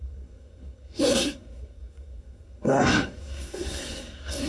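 Two short, sharp bursts of breath from a person, about a second and a half apart, the second one louder, followed by softer breathing.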